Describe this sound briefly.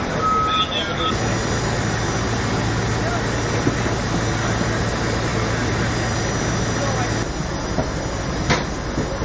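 Steady loud machinery noise of aircraft and ground equipment on an airport apron.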